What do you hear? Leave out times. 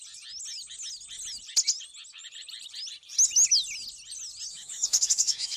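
Cinereous tits (gelatik batu) calling and chirping over each other as a bird-lure recording.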